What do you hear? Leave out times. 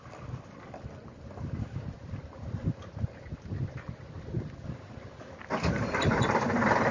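Semi truck being tow-started: a low, uneven rumble as the truck is dragged along.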